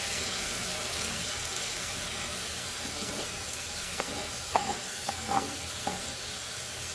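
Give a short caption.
Sliced onion and freshly added chopped tomato sizzling in hot oil in a stainless steel frying pan: a steady hiss.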